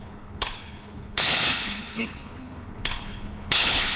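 Hammer blows on a long steel tool, four strikes with a metallic ring, the second and fourth the loudest.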